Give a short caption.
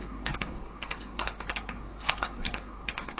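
Typing on a computer keyboard.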